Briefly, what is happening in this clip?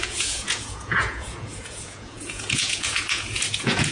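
Paper pattern pieces rustling and crinkling under the hands while pins are worked through the paper into rib-knit fabric, in a series of short, soft rustles and small clicks.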